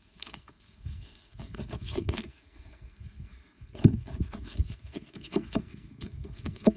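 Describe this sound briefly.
Knife slicing into a raw whole sheep carcass on a wooden board: spells of short wet cutting and tearing sounds with dull thuds as the meat is pressed and handled, broken by brief pauses.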